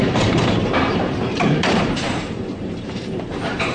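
Bowling ball rolling down a lane and hitting the pins, with the sharpest, loudest crash a little under two seconds in.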